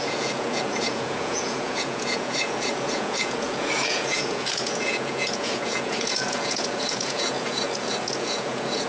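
Small blade scraping dried majolica glaze base off a bisque tile's surface in faint, irregular scratching strokes, scraping back and levelling patches where glaze was added as a repair.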